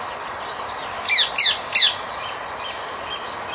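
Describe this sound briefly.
Rose-ringed parakeet calling.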